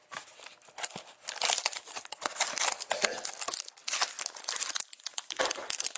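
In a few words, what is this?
plastic wrapper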